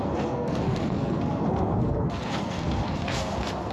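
Nylon tent fabric rustling and flapping as a dome tent is pulled into shape by hand, with scattered light clicks and taps from its poles.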